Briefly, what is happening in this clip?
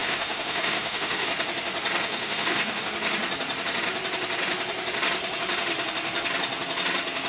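Compressed-air spray gun spraying clear coat.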